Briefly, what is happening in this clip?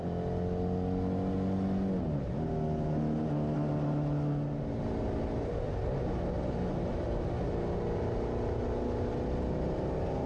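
Motorcycle engine under way, its pitch climbing as it accelerates and dropping back at each gear change, several times over, above a steady rush of wind and road noise.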